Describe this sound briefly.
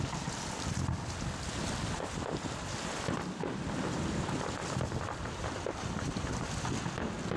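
Fireworks display going off: a dense, continuous crackle with many sharp bangs of bursting shells at irregular intervals.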